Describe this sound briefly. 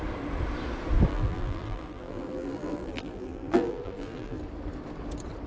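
Riding noise of a mountain bike on Vittoria Terreno tyres: a steady low rumble of tyres and wind on the camera microphone.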